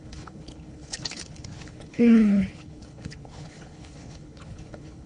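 A child chewing a piece of Efrutti gummy candy pizza, with faint soft mouth clicks. About two seconds in comes a short hummed "mm" that falls in pitch.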